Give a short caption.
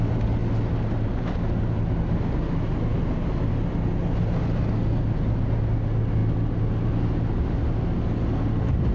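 Fishing boats' diesel engines droning steadily as they motor into harbour, with wind rumbling on the microphone.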